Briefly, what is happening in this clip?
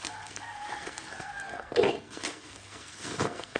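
Plastic packaging crinkling and rustling as a parcel is unwrapped by hand.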